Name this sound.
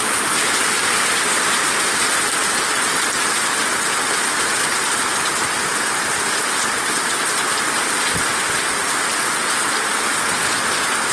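rain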